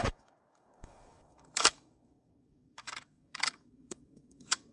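A whoosh that cuts off just after the start, then a string of small, sharp metallic clicks, about six over four seconds, from handling a VRF14 semi-automatic 12-gauge shotgun as it is readied to fire.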